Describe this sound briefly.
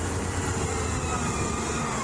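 Caterpillar 990 wheel loader's diesel engine running hard while it lifts and dumps its bucket, with a whine that rises and falls slowly in pitch.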